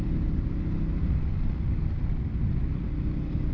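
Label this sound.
motorcycle engine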